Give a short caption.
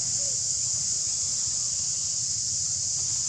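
Outdoor ambience.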